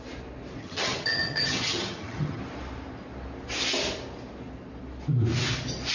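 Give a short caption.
Hammer driving a steel chisel into ceramic wall tile and concrete. It strikes in scattered blows.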